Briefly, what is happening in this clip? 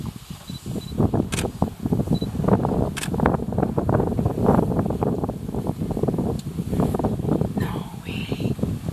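An African elephant close by, tearing up grass with its trunk and chewing it as it moves through the grass.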